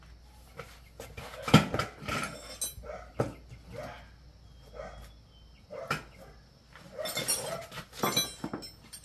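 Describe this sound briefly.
Metal bicycle parts and hand tools clinking and clanking at irregular intervals as a bicycle is taken apart, with a few sharper clanks among the lighter clicks.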